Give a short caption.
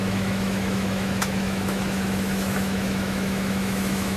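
Steady hum and rush of an Embraer E190 airliner's cabin air conditioning at the gate, with a constant low drone and a couple of faint clicks.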